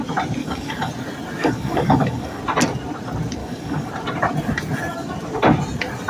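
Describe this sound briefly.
A few sharp clicks and knocks over faint steady background noise.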